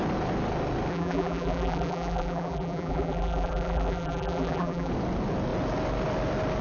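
Go-kart engine running at speed, heard from onboard the kart, loud and steady, with a brief slight dip about two and a half seconds in.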